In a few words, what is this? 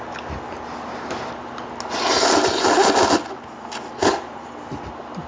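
noodle slurping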